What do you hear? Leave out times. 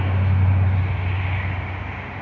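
Saab 2000 turboprop airliner climbing out after takeoff: a steady low propeller hum over the rush of its twin Allison AE2100 turboprop engines. It swells briefly.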